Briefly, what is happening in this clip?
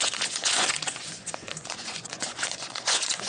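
Baseball card pack wrapper crinkling and tearing in the hands as the pack is opened and the cards are pulled out.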